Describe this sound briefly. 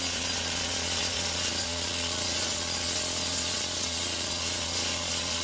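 Small 52 cc two-stroke outboard motor running steadily.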